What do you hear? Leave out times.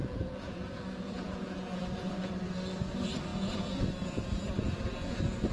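Model racing power boats' motors buzzing steadily as the boats run at speed across the water.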